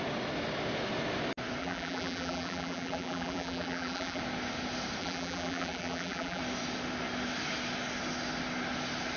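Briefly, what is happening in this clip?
Jet airliner engine noise.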